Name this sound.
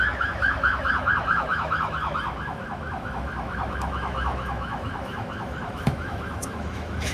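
siren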